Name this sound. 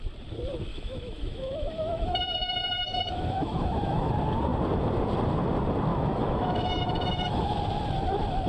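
bicycle brakes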